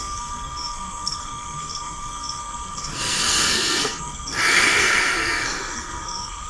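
Cicadas and other insects singing in a steady chorus with a fast, even pulse. Two louder swells of buzzing come in the middle, each lasting about a second.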